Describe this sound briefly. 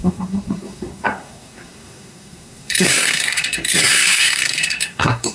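Mountain bike rear wheel being fitted into the frame.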